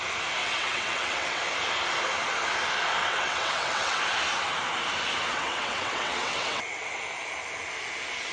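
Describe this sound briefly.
Boeing 737's jet engines running at taxi power: a steady hiss with a high whine through it. The loudness jumps up and down in sudden steps.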